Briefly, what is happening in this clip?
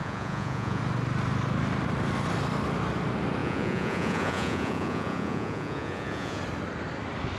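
Road traffic noise.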